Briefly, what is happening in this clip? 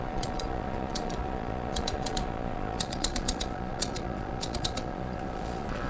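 Hand tally counter clicking about a dozen times at an irregular pace, some clicks in quick pairs, as beads are counted by eye.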